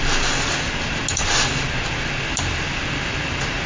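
Computer mouse clicking: a click at the start, a quick pair of clicks a little over a second in, and a single click about two and a half seconds in, over faint room tone.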